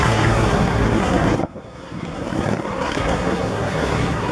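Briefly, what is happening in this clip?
AgustaWestland A109S Grand helicopter flying away: a steady rotor and turbine drone with a low hum, growing fainter as it recedes.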